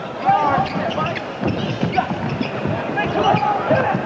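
A basketball being dribbled on a hardwood court, a string of short bounces, with voices in the arena behind.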